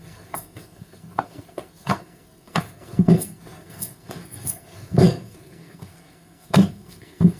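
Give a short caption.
Kitchen utensils clinking and knocking against pans and dishes in sharp, irregular strikes.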